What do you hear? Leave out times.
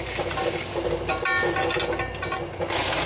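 Light rustling and patter of chopped green peppers and onions being scattered over a pot roast in a roasting pan.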